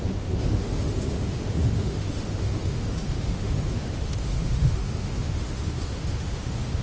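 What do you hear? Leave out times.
Steady rain with low thunder rumbling.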